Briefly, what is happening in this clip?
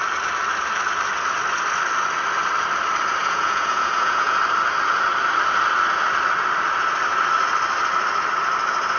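S scale model trains running, a steady motor whir with wheels rattling on the track. It grows louder as the locomotives and freight cars come past close by.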